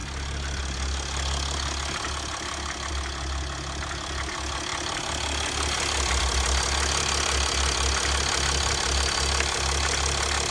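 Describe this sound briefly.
Mercedes-Benz E-Class (W211) engine idling steadily.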